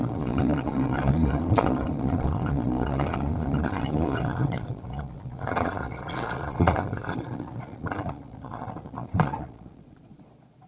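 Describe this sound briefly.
Alpine coaster sled running fast down its steel tube track, a dense low noise broken by frequent sharp knocks and clatters.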